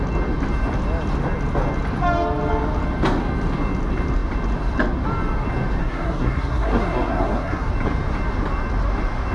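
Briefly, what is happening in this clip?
Freight cars of a train rolling past at close range: a loud, steady rumble of steel wheels on the rails.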